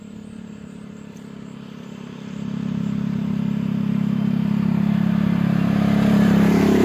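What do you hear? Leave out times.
Polaris Ranger side-by-side's engine running with a steady drone as it tows a roping dummy, swelling and easing with the throttle.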